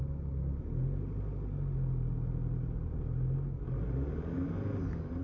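Turbo-diesel engine of a home-built high-efficiency car running steadily, warming up before a 0-60 mph run.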